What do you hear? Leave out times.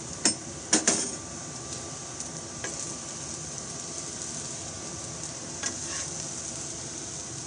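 Fried rice sizzling in a frying pan while being stirred with a wooden spatula.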